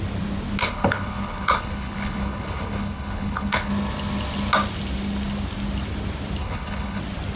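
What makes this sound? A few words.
relay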